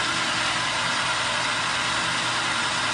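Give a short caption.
Metal lathe running steadily, its spindle turning a new feed nut on an arbor while the tool cuts an oil groove into it; an even motor and gear hum with several constant tones.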